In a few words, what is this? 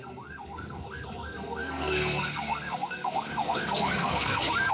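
siren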